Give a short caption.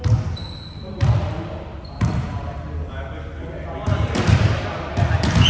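Indoor volleyball play in an echoing sports hall: players talking and calling to each other, the ball being struck and bouncing off the floor in sharp knocks, and sneakers squeaking briefly on the wooden court.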